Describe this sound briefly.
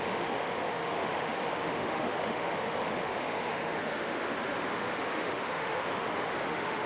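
Large river waterfall in heavy flow: a steady, unbroken rush of falling water.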